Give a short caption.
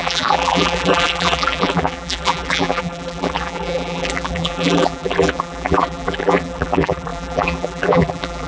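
Close-miked eating sounds: a whole shrimp bitten and chewed, its shell crunching, with a continual run of sharp wet clicks and crackles from the mouth.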